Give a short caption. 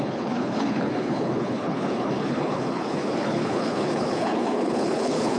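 R62A subway train pulling into the station along the platform: a steady rumble of wheels on rails that eases as it slows.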